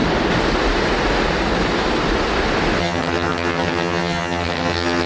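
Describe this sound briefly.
Heavy tropical rain on a moving car, heard from inside the cabin.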